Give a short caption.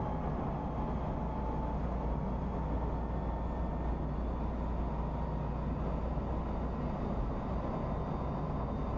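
Odakyu 1000 series electric train car running: a steady loud rumble from the wheels and bogies.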